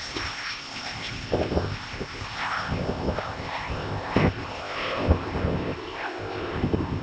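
Small business jet's turbofan engines at takeoff power during the takeoff roll: a low rumble with a thin, steady high whine that drifts slightly lower.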